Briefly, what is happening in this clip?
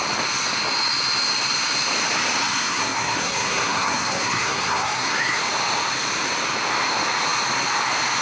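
Belgian Air Force F-16's Pratt & Whitney F100 turbofan running at taxi power: a steady high whine over a rushing jet noise.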